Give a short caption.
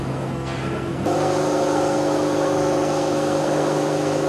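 Steady electric hum and whir of factory machinery.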